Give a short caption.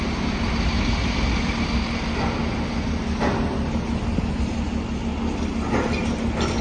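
A moored car ferry's machinery running.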